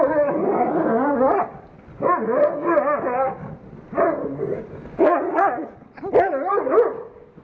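A Weimaraner and a Great Dane play-fighting, giving play growls and barks in repeated bursts, each bending up and down in pitch, with short pauses between.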